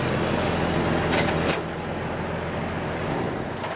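Car engine running as a vehicle rolls slowly onto a concrete driveway close by, loudest in the first two seconds and then easing, with a couple of light clicks about one and a half seconds in.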